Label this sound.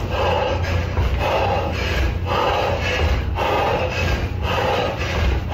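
breathing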